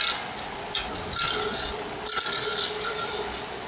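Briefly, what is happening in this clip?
A gouge cutting a dry aspen blank spinning on a wood lathe.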